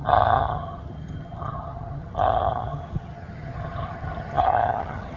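A man breathing hard, close to the microphone: about five loud, breathy breaths, roughly one a second. He is winded, with his adrenaline up.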